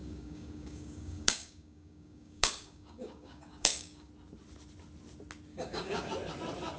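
Three sharp hand slaps, about a second apart, from a person miming a laughing fit. A softer, continuous rustle follows for the last two seconds.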